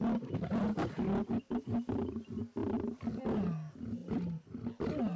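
Lions snarling and growling in a fight over a kill, the male lion asserting his dominance over a lioness who tried to feed. A rapid run of harsh snarls, several falling in pitch.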